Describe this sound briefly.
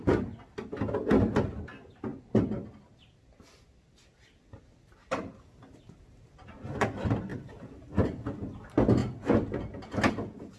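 Plastic hood of a John Deere lawn tractor being handled and fitted onto the frame: bursts of clunks, knocks and rattling clatter with short pauses between them.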